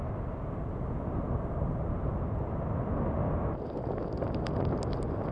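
Low, steady rumble of the erupting Fagradalsfjall volcanic vent. About three and a half seconds in it gives way to gusty wind buffeting the microphone, with sharp clicks and crackles.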